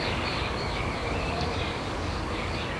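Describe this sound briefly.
Many birds chirping and calling in a dawn chorus over a steady low background hum, with a thin high tone coming and going.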